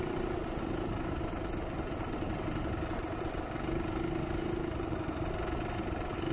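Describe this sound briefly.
Minibike's Predator Ghost 212cc single-cylinder four-stroke engine running under way, its steady note wavering slightly as the throttle changes. Wind rushes over the microphone throughout.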